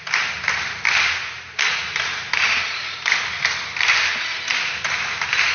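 Sharp claps, about two a second and not quite even, echoing in a large hall: spectators clapping a slow beat.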